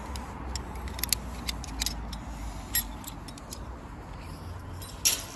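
Light metallic clinks and jingles of a multi-pronged metal grappling hook and pliers being handled, with a louder clink near the end, over a steady low rumble.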